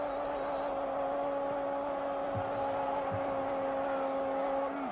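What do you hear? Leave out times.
A football TV commentator's long held goal cry.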